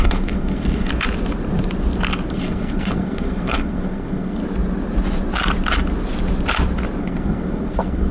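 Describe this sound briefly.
A plastic 2x2 Rubik's cube being turned by hand through a move sequence: faint, irregular clicks of its layers rotating, some in quick pairs, over a steady low hum.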